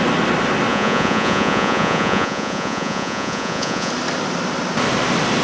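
Steady hum and noise of idling emergency vehicles' engines. It drops in level about two seconds in and comes back up near the end as the shots cut.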